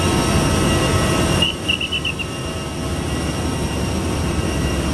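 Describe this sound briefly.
Steady whine and rush of an airliner's jet turbines running on the airport apron, with several high tones held over the noise.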